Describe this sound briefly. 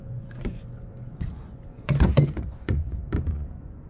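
A hooked largemouth bass being worked to a landing net beside a plastic kayak: water splashes and knocks of gear against the hull, several sharp ones spread through.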